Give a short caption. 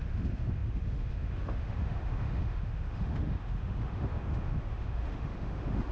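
First-generation Toyota truck driving off-road: a loud, steady low rumble of engine and tyres, with some wind on the microphone.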